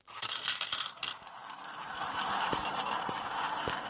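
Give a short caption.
Marbles rolling round and round a plastic funnel dish: a steady rolling rattle that slowly dies away.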